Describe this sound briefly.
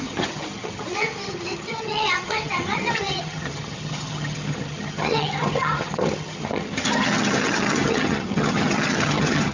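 Indistinct voices of children playing and people talking.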